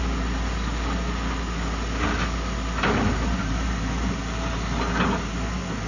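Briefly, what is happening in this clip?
Doosan DX140W wheeled excavator at work: its diesel engine runs with a steady low hum. Four brief mechanical sounds from the working machine rise over it.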